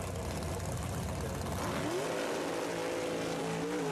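A drag car engine idling low and steady, then about two seconds in a drag racing engine revs up sharply and is held at high revs for about two seconds during a burnout, dropping off near the end.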